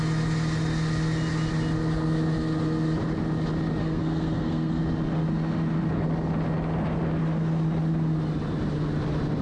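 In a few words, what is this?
jet ski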